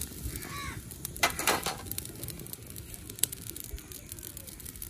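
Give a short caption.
Open wood fire crackling under a pot of water heating toward the boil.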